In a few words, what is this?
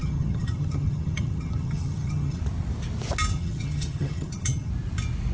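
metal clinks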